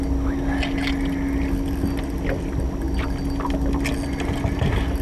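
Alumacraft aluminium fishing boat on the water: a steady low hum with scattered light knocks and clicks, and one sharp knock about four and a half seconds in.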